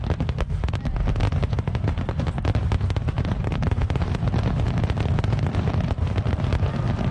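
Aerial fireworks shells bursting overhead in quick succession: many overlapping bangs and crackles over a continuous deep rumble.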